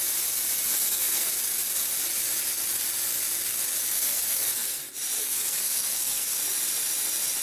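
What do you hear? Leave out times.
Small electric motor and plastic gears of a 1/20 RC Ferrari FXX toy car whirring steadily as its wheels spin on Lego Technic rollers.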